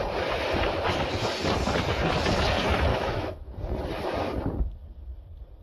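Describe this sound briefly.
A heritage train running along the track, its low rumble heard with wind rushing over the microphone through an open carriage window.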